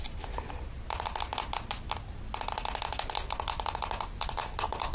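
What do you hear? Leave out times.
Long acrylic fake nails tapping rapidly on the plastic lid and sides of a body cream tub, a quick run of light clicks. The tapping comes in bursts, with pauses between them.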